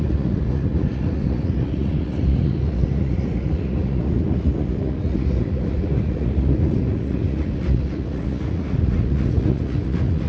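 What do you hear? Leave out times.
Freight cars of a long mixed freight train rolling past steadily: a continuous low rumble of steel wheels on the rails, with no horn or engine sound standing out.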